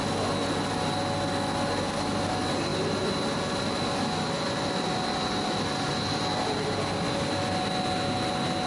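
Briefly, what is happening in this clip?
PVC pipe extrusion production line running: a steady machinery drone with a thin, high, steady whine over it.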